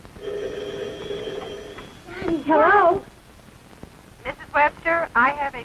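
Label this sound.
telephone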